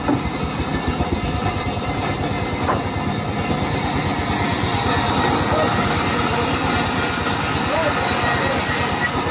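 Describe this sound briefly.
Sawmill band saw running and ripping planks lengthwise: a steady hiss of the blade cutting through wood, with a few sharp knocks.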